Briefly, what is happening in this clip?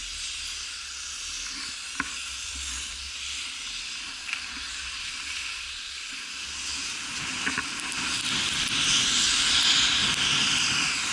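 Wind rushing over a moving camera's microphone, with the hiss of edges carving and sliding on packed snow that swells and fades with each turn.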